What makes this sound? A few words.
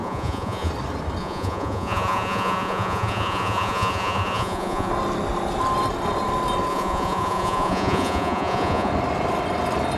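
train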